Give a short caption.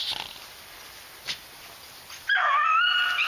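Beagle hounds baying on a rabbit chase.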